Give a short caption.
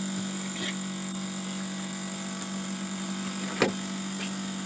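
Two small oscillating-cylinder (wobbler) model steam engines running steadily: a steady low hum under a steady high hiss.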